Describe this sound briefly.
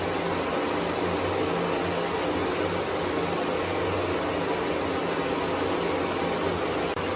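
Water spraying from a handheld shower head, a steady, even rush of many fine jets that holds at the same level throughout.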